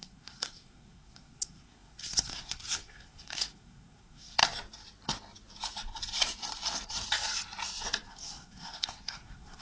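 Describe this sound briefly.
A phone case's cardboard and clear-plastic retail box being handled and opened by hand: irregular rustling, scraping and crinkling with many small clicks.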